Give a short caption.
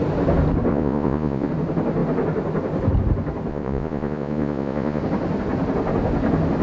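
The steam locomotive LMS 6233 Duchess of Sutherland, a four-cylinder Princess Coronation Pacific, working hard with a heavy train. Its exhaust comes as a continuous rumble, without separate beats, over wind on the microphone. A faint steady low hum runs under it in places.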